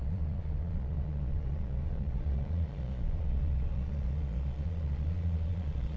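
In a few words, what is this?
rumble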